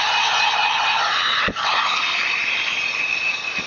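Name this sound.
heat gun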